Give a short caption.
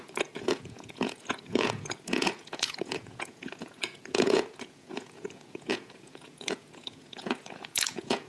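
Close-miked chewing of a mouthful of white clay paste: wet mouth sounds with irregular crunching and crackling bites.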